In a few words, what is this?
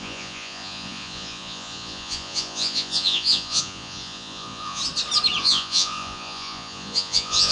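sparrow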